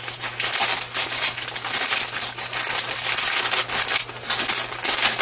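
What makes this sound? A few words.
plastic bag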